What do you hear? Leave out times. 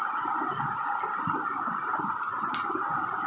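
Plastic packaging crinkling and rustling as wrapped stationery is handled.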